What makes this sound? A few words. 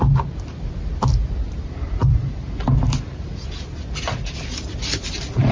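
spatula in jar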